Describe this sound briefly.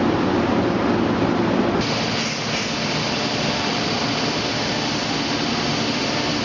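Thermwood 5-axis CNC router spindle running and cutting into a block of glued-up wood, a loud steady rushing machine noise.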